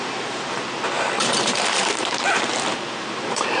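Plastic model-kit runners being handled, with a short crackling rustle of plastic about one and a half seconds in, then a few faint clicks.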